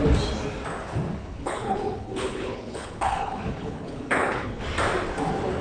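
Celluloid-type plastic table tennis balls striking paddles and table tops in sharp, irregular pocks, about one every half second to a second, some with a short hollow ping.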